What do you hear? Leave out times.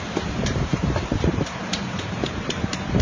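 A pestle pounding papaya salad in a mortar.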